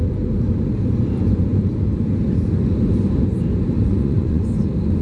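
Steady low cabin noise of an Airbus A320neo's engines and airflow, heard from a window seat over the wing while the airliner is on approach to land.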